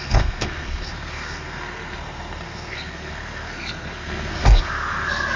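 A jeep door opening with a faint click or two, then slammed shut about four and a half seconds in with one heavy thump. Small birds chirp faintly in the background.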